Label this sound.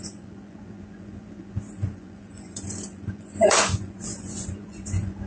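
hair straightener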